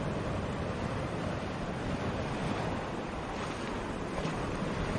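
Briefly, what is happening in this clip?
Small sea waves washing onto a sandy beach in a steady hiss.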